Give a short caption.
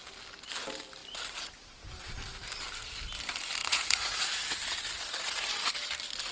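Irregular crinkling and crunching of the baked chicken's wrapping being pulled open by hand.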